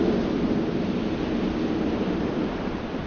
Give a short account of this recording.
A bit of wind noise would be an understatement. Got a bit nervous standing out in that, the locals must think I'm nuts!